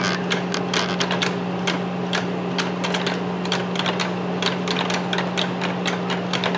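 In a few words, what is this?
clicks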